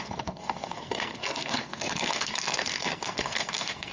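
Crinkling and crackling of packaging being handled as a small cardboard Vinylmation blind box is opened and the figure unwrapped, in rapid irregular crackles that grow denser and louder about one and a half seconds in.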